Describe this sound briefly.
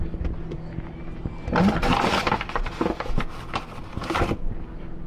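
Hands working bread dough on a stone countertop with soft knocks, over a faint steady hum.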